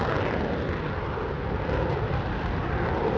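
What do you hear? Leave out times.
Jet noise from two Blue Angels F/A-18 Super Hornets, each with twin General Electric F414 turbofans, running loud and steady through a slow, high-angle-of-attack pass.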